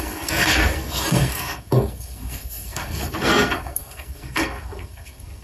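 Handling noise as a USB-C hub and its cables are moved and plugged in on a wooden desktop: rubbing and scraping, with a few short sharp clicks.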